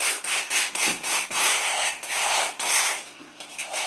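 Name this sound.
scraping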